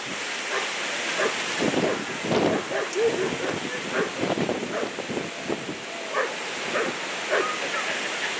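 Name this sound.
dog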